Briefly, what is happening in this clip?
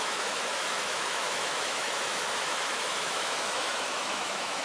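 Steady, loud rush of flowing water.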